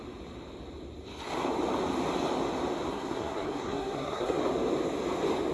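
Ocean surf on a beach: a lull as the last wave's wash fades, then about a second and a half in the next wave breaks and its rushing surf runs on steadily.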